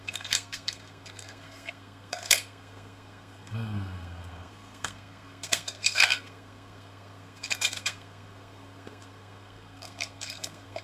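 Small steel screws and nuts clinking against each other and a small plastic parts box as they are picked through, in several short clusters of sharp clicks.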